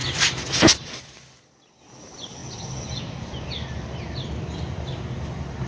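A single sharp knock just under a second in, then the sound cuts out for about a second. After that comes faint steady background noise with small birds chirping over and over.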